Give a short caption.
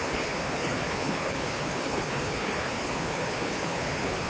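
Floodwater pouring into an underground train station, a steady rush of water.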